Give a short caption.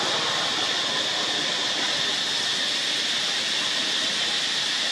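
Steady insect chorus: a shrill, unbroken high-pitched drone over an even hiss, holding the same level throughout.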